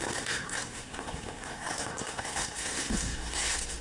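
Plastic shrink-wrap crinkling and tearing in short irregular crackles as a Panini Select basketball blaster box is unwrapped, with a few sharper clicks in the first second and a low handling bump near the end.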